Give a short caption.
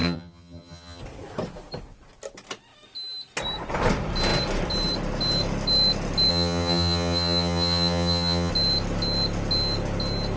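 Scattered knocks and clatter.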